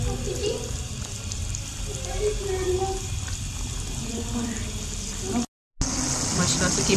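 Keema and onions frying in oil in a karahi, a steady sizzle, stirred with a wooden spatula. After a sudden break about five and a half seconds in, the sizzle is louder as the mixture bubbles hard.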